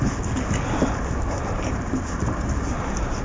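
Young Shiba Inu puppies scrambling around close to the microphone on wooden deck boards: irregular light taps and rustling.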